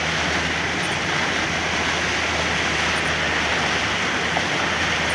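Steady rush of heavy rain and floodwater heard from inside a vehicle, with the low, even hum of its engine underneath.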